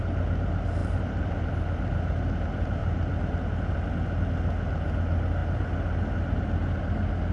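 A heavy truck's diesel engine idling steadily, with an even low drone that never revs up or down.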